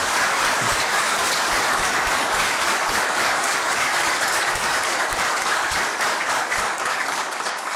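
Audience applauding: dense, steady clapping from a crowd that dies away near the end.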